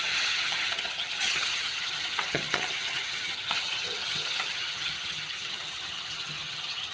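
Masala-coated fish pieces shallow-frying in hot oil in a pan: a steady sizzling hiss that slowly eases, with a few light clicks about two to four seconds in.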